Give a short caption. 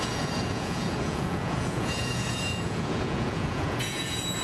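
Freight train of autorack cars rolling past close by, with steady wheel-on-rail noise.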